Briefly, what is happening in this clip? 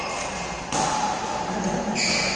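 Badminton rally.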